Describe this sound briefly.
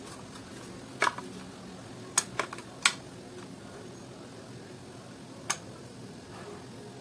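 White plastic housing of a Kenwood hand mixer being handled and lifted apart: scattered sharp clicks and knocks.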